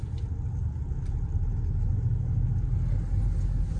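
Low, steady rumble of a Kia car rolling slowly, heard from inside the cabin: engine and tyre noise with no other distinct events.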